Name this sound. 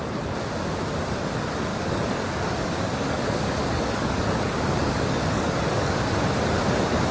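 noise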